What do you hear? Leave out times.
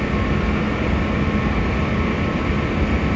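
Washington Metro subway train at the station: a steady hum and rumble that holds level.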